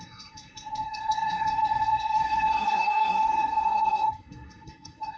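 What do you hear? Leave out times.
Train whistle of the Thomas the Tank Engine locomotive and its coaches, sounded in three blasts.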